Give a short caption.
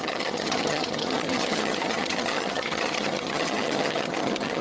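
Screw press running with whole raw pistachios in it: a dense, continuous crackling as the nut shells are cracked and crushed in the screw and pushed out at the discharge.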